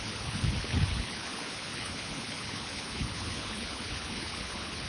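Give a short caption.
Heavy rain falling steadily, an even hiss.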